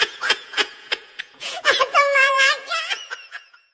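Someone laughing in quick repeated bursts that grow fainter, with one drawn-out wavering laugh about two seconds in, dying away before the end.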